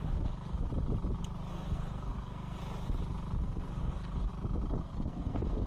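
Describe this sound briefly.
Small sailboat's outboard motor running steadily under way, with water rushing and splashing along the hull.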